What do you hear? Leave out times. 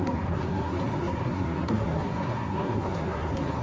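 Iveco Crealis city bus running steadily: a continuous low engine hum with a steady higher whine over it.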